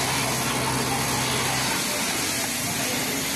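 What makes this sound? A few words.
sewing machine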